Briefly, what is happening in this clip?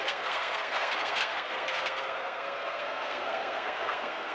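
Subaru Impreza STi Group N rally car's turbocharged flat-four engine pulling hard, its revs climbing slowly, with tyre noise and gravel stones clicking and knocking against the underbody as it drives fast on a gravel road.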